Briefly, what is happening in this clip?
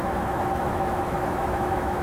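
Steady hum and whine of an E233-0 series electric train's onboard equipment while it stands at a station waiting to depart, heard inside the car.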